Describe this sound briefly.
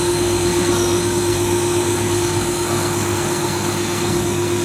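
Diesel pump test bench driving a CAT 320D fuel pump at 500 rpm during a pressure test, a steady mechanical running hum with a constant whine.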